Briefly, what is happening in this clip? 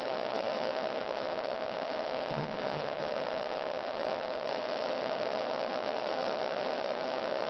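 Froth flotation cell machinery running: a loud, steady drone with a constant mid-pitched whine.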